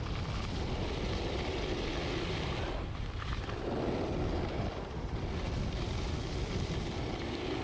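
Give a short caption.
Wind rushing over the microphone of a camera carried downhill, mixed with the steady scraping hiss of sliding on groomed snow. The noise is loud and continuous and swells and dips as speed changes.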